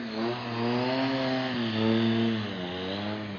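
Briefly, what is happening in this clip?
Sport motorcycle engine during a stunt ride, ending in a wheelie.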